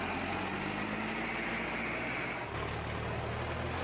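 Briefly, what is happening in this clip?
Mahindra Arjun Novo 605 DI tractor's four-cylinder diesel engine running steadily under load, pulling a rotavator through wet mud.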